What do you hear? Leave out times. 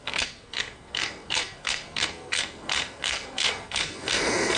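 Honda CR-V rear differential being turned by hand.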